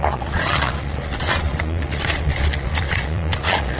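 Light, irregular clicks, taps and rustles of a small box and small objects being handled in the hands.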